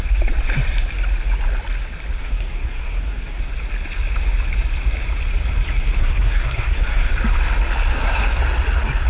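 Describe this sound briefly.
Shallow river water rippling and gurgling over rocks around a kayak's hull, a steady hiss, with a constant low rumble underneath.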